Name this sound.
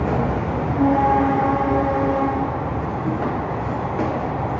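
horn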